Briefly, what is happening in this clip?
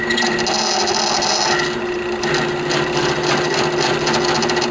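Lathe motor running with a steady hum while a hand-held cutting tool scrapes down a spinning brass rod.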